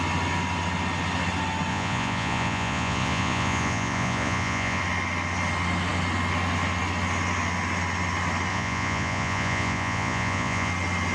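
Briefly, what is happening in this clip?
A track-laying machine's heavy engine running steadily: a deep, even drone with a thin steady whine above it.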